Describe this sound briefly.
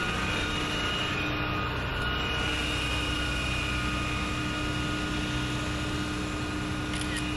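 Rollback tow truck's engine idling: a steady drone with a constant hum that doesn't change pitch.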